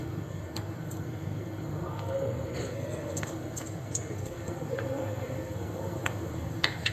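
Cumin seeds dropped into hot mustard oil in an iron kadhai, frying with faint crackling and scattered pops over a steady low hum, and a quick run of sharper pops about six and a half seconds in.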